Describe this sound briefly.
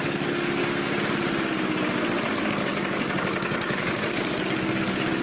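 Mountfield Emperor petrol lawnmower engine running steadily at a constant speed, its pitch wavering slightly now and then.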